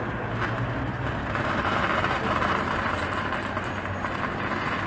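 Articulated city bus passing close by, its engine and road noise swelling from about one and a half seconds in, over steady street traffic.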